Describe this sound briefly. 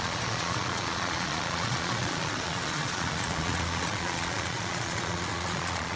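O gauge electric toy trains running on their track: a steady rolling rumble of wheels and motors, with a hiss over it.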